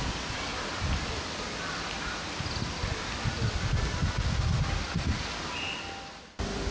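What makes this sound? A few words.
wind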